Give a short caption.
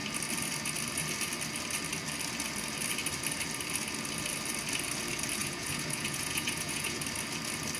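Small plastic beads in a volcano lamp's water tank tapping and rattling against the tank and its base as they circulate: a faint, steady patter of many tiny clicks.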